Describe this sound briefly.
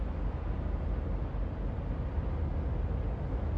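Steady, loud low rumble with a rushing noise above it from the Trillium-class self-unloading lake freighter Baie St. Paul passing close by.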